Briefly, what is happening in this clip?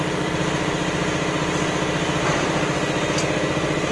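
Stamping press running with a progressive deep-drawing die, its drive giving a steady mechanical hum.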